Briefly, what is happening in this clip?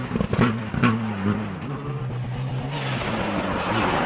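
Rally cars on a snowy special stage, one after another, engines revving hard with the pitch repeatedly climbing and dropping through gear changes and lifts, along with bursts of hissing noise from tyres and thrown snow.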